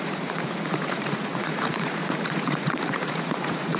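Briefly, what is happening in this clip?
Steady rain falling on the lake, an even patter with many small, sharp ticks of drops landing close by.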